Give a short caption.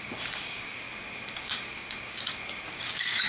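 Scattered light clicks and short clatters of small toy trains and wooden track pieces being handled and knocked together.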